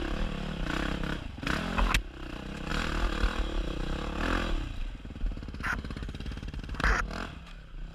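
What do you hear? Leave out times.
Yamaha dirt bike's single-cylinder engine revving up and down as it is ridden over a rough, rocky trail, with clatter and knocks from the bike over the bumps.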